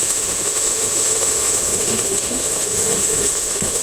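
Methi and tomato-onion masala simmering in a pot with a steady bubbling sizzle, the wet gravy spitting and hissing. Near the end a wooden spoon knocks sharply against the pot a couple of times.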